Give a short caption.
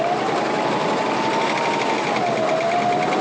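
Electric household sewing machine stitching a seam in short runs, about eight of them with brief pauses between.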